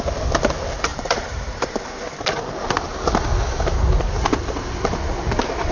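Skateboard wheels rolling over concrete with a low rumble, punctuated by sharp clacks of boards hitting the concrete, the loudest about one and two seconds in.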